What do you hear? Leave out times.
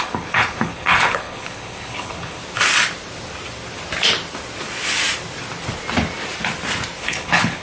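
Hands kneading soft yeast bread dough on a wooden board while butter is worked in.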